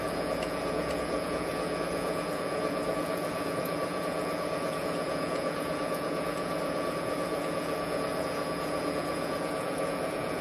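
Metal lathe running while a drill bit in the tailstock chuck bores into the spinning bar stock: a steady mechanical hum of motor and gearing with several constant tones. It cuts off suddenly right at the end as the lathe is switched off.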